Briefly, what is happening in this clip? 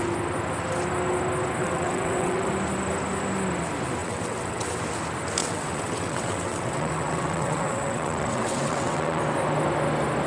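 Insects trilling in one steady high buzz over a steady outdoor background hum.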